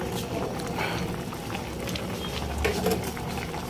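Pot of galunggong (round scad) paksiw broth at a rolling boil: steady bubbling with small pops, and one sharper click about three seconds in.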